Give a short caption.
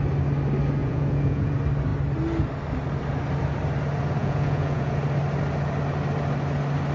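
Caterpillar D9T bulldozer's diesel engine working steadily under load as the dozer pushes soil, a continuous low drone over a rough noise haze.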